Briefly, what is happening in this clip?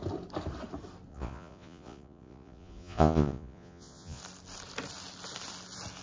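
Handling noise as a wrapped, weighted reborn baby doll in a cotton blanket and its cardboard shipping box are moved about: fabric rustling and cardboard knocking and scraping in short bursts.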